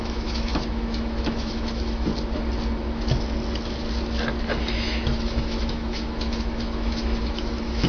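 Foam sponge brush dabbing acrylic paint onto wax paper: light, irregular taps and rustles, over a steady low hum.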